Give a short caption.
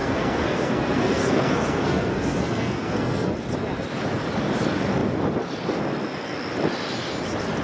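Steady rumbling outdoor noise with indistinct voices mixed in.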